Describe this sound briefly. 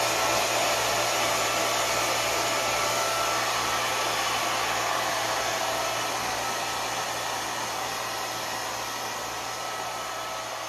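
Old handheld hair dryer running steadily, a constant rush of blown air over a motor hum, as it dries curly hair at the roots.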